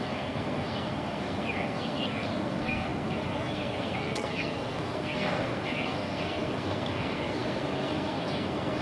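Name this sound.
freight train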